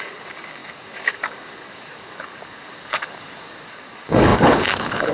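A single sharp click, then about a second later a sudden loud whoosh of flames igniting around a plastic model truck, with two quick surges that sink into a lower rushing burn.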